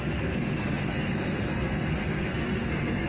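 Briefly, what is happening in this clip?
Train locomotive running along the line, a steady drone of engine and rail noise.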